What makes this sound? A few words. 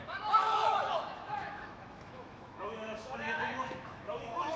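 football players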